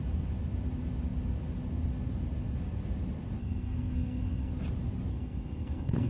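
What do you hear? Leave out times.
A judoka thrown onto the tatami mats.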